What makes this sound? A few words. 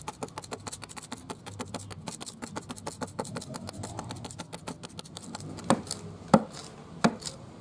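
wood tapping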